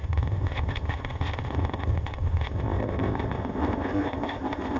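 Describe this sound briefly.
Engine of an off-road vehicle on sand dunes, running hard, its pitch rising and falling as the throttle is worked, with wind noise on the microphone.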